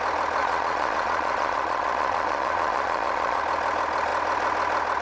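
Cummins ISC 8.3-litre inline-six diesel idling steadily, heard up close at the open rear engine compartment.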